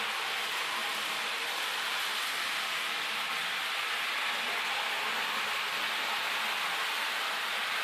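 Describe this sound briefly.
HO-scale model train running steadily: the whir of its small electric motor and its wheels rolling on the rails, an even hiss-like sound that holds at one level throughout.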